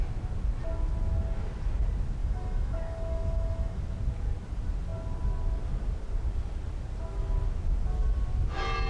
Corniglia, north observation deck - morning bells
(binaural) church bells from different villages echoing over the mountains.
Corniglia SP, Italy, 6 September 2014, 08:04